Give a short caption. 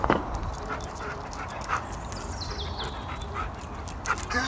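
A dog's short yips and whimpers, in scattered bursts.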